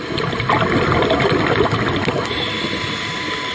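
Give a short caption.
A scuba diver's breathing through a regulator, heard underwater.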